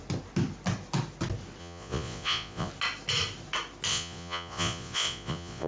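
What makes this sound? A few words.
rolling pin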